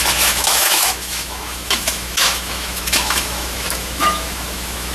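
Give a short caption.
Irregular crumpling and rustling with occasional clunks as a cast-iron wood stove is loaded by hand through its open top, about ten short bursts spread unevenly, over a low steady hum.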